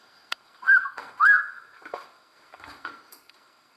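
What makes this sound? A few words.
whistle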